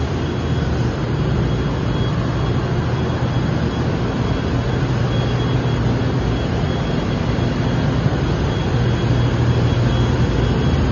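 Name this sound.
store machinery hum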